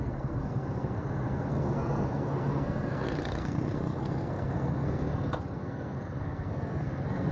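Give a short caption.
Motorcycle engine running steadily under way, mixed with road and traffic noise.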